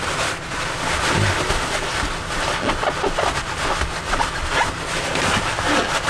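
Crumpled paper towel rustling and crinkling as it is rubbed over a Racor diesel fuel filter housing, with a steady run of small scratchy crackles.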